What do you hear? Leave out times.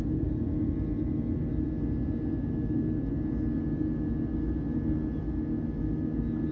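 Steady drone of a jet airliner's engines heard inside the cabin from a seat beside the engine: a low rumble with several steady hum tones that hold unchanged throughout.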